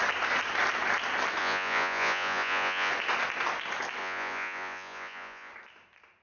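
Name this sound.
applause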